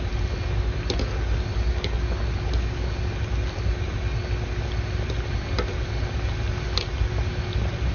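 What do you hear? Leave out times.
Potato pakoras deep-frying in hot oil in a karahi: a steady sizzle, with a few sharp pops scattered through it.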